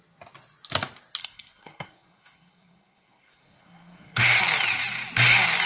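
Corded electric impact wrench running in two short trigger-pulled bursts, starting suddenly about four seconds in and again a second later. It runs again now that the loose wire connections at its switch have been cleaned and tightened.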